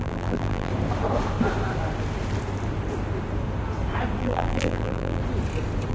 Recorded on the hotel roof in Shenzhen, China. October 2016.
ZOOM H2n MS mode. Sorry for some wind.